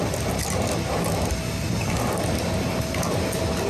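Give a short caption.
Shark vacuum running through its hose wand, a steady whine under a constant clatter of glitter, sequins and confetti rattling up the tube.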